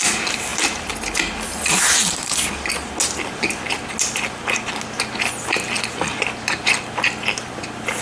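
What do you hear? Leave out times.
Close-up chewing of a bite of tortilla wrap filled with chicken and raw vegetables: a dense run of small wet mouth clicks and smacks with soft crunches.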